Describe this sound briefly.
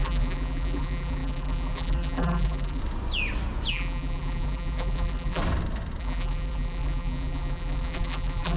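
About six sharp knocks on a steel-topped work table as hands press and flatten kulcha dough.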